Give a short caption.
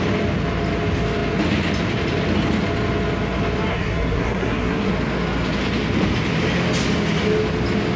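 The 1993 Sanos S215 city bus's MAN D2866UH 240 hp diesel engine and ZF Ecomat automatic gearbox, heard from inside the cabin.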